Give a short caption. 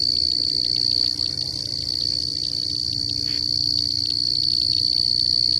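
Night insects chirring in one steady, high-pitched chorus that does not let up, with a faint low hum beneath.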